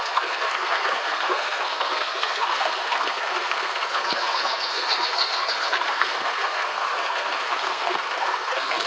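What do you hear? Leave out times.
Shallow stony stream flowing and trickling steadily.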